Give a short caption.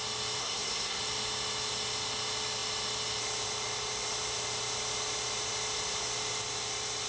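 Miniature Sherline CNC cam grinder running, its small high-speed grinding spindle giving a steady high whine that holds unchanged throughout.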